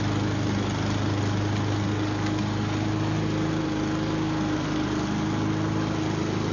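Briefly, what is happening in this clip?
Honda walk-behind lawn mower's engine running at a steady pitch as the mower is pushed across the lawn, cutting grass and leaves.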